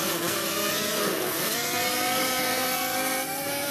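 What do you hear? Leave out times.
Two-stroke string trimmer cutting tall overgrown grass.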